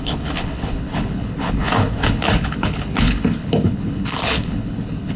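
Kitchen knife cutting through a watermelon half: a string of short, irregular cutting sounds, the longest and loudest about four and a half seconds in.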